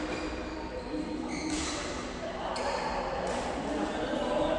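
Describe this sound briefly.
Badminton rally: repeated sharp hits of rackets on a shuttlecock, irregularly spaced, echoing in a large indoor hall, over a background of voices.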